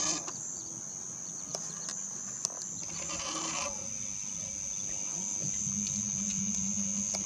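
Steady high-pitched chirring of insects. Two brief rushes of noise come at the start and again about three seconds in, and a low hum joins near the end.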